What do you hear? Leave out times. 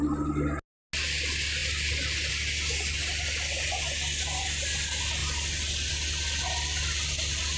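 Water rushing steadily along the hull of a passenger river boat, over the low, steady drone of the boat's engine.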